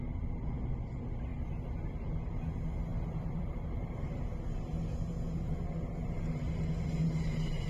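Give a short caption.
Tuen Ma line IKK-Train electric multiple unit running, heard from inside the car: a continuous rumble of wheels on rail with a steady high tone.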